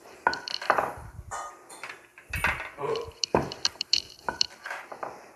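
Wooden rolling pin rolling small rounds of dough on a marble board, with irregular knocks and clicks as the pin is handled against the stone.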